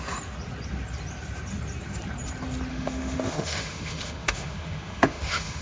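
Cleaver chopping and scraping minced meat on a wooden log chopping block. Quiet at first, then three sharp knocks of the blade on the wood in the second half, with short scrapes between them.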